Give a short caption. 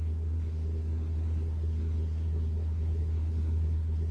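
Steady hum of a 2021 Toyota RAV4 Prime's heat pump running in EV mode with the cabin heater on high, heard inside the cabin.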